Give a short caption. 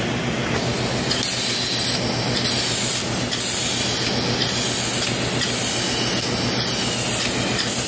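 Spray equipment running with a steady hum and hiss.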